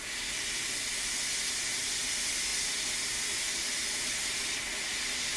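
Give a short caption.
Hot air rework station blowing a steady hiss of air while a small chip is reflowed onto a laptop logic board.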